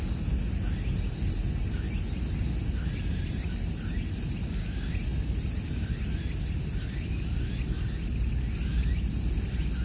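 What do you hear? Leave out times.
Steady outdoor ambience.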